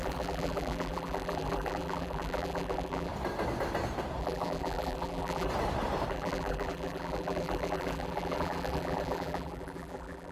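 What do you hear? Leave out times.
Goods train passing close by.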